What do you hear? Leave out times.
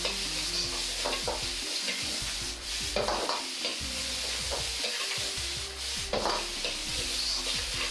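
Diced vegetables and ham sizzling in a hot iron wok, with a steady frying hiss.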